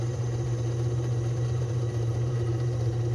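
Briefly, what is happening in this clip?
Benchtop drill press running steadily as a 1/4-inch bit cuts into a 1/4-inch stainless steel bar held in a vise. A low motor hum sits under a thin, steady high-pitched whine.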